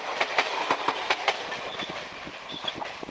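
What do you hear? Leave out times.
Passenger coaches passing at speed, their wheels clattering rapidly over the rail joints with a steady rumble.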